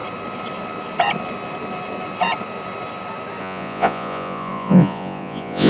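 Computer DVD burner drive spinning with a steady whine through the end of a disc burn, then winding down with a falling whine as the burn completes. A few brief clicks come before it, and a loud rushing burst comes near the end.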